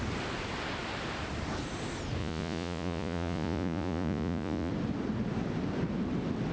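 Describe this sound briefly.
Freefall wind rushing over a skydiver's helmet camera: loud, steady wind noise throughout.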